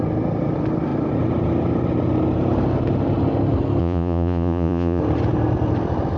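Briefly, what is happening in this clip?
Motorcycle engine running while riding along a road. The engine note climbs gradually.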